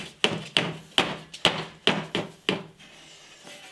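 A Victorian cast iron fireplace range being rocked and walked back into the brick fireplace opening, knocking against the hearth and surround: a quick run of about eight knocks in under three seconds, then quieter scraping.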